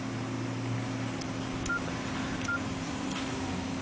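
Nokia N95 8GB keypad tones: two short beeps about a second apart near the middle as its keys are pressed, over a faint steady hum.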